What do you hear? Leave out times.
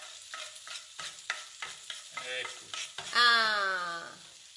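Tomato sauce sizzling in a frying pan as chopped olives and chili are scraped in and stirred with a wooden spatula.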